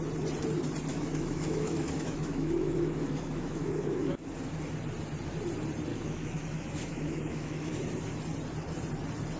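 Domestic pigeons cooing in a loft, their low calls swelling and fading over a steady low mechanical hum. The sound breaks off abruptly about halfway through and carries on.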